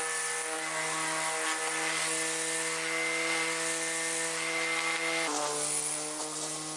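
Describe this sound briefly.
Black & Decker 8209-04 corded electric string trimmer with a 4.3 amp motor running with a steady whine.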